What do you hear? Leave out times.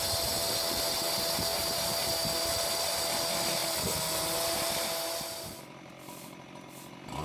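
Road-repair power tools breaking out asphalt: a petrol cut-off saw and a breaker.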